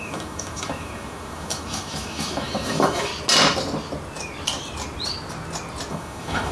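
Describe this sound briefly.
Light clicks, taps and rubbing from wiping glue out of a wooden kumiko panel on a wooden bench.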